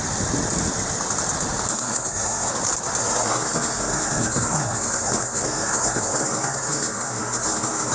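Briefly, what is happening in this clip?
A 7¼-inch-gauge miniature steam train running along its track, heard from the carriage behind the locomotive: a steady rushing noise of wheels, steam and moving air, with scattered small clicks and a few sharper ticks from the rails.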